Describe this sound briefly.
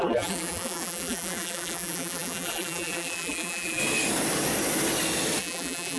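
Corded electric drill spinning a wire cup brush against a metal roof drain bowl, scouring off rust: a high, steady motor whine over a rough scrape.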